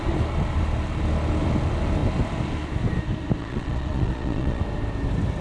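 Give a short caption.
Piaggio Beverly 300 scooter under way, its single-cylinder four-stroke engine running steadily at cruising speed, with a dense rush of wind and road noise on the microphone.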